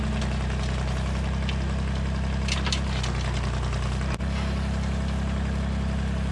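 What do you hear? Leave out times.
Excavator engine running steadily while the bucket digs into dirt and gravel.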